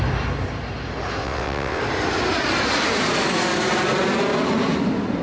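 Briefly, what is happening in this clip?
Fixed-wing aircraft flying low overhead.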